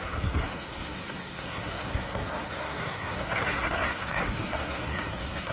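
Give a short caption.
Fat tyres of an e-bike rolling over a gravel driveway, a steady noisy crunch that grows louder as the bike approaches.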